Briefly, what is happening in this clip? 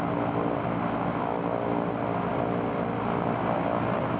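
Ilyushin Il-14's right-hand Shvetsov ASh-82T 14-cylinder radial engine and propeller running steadily on a ground run-up, a test run after the engine's oil cooler was replaced.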